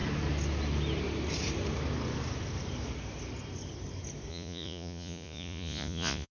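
Outdoor ambience: a few short, faint bird chirps over a low steady rumble and hiss, with a couple of clicks near the end. The sound cuts off abruptly about six seconds in.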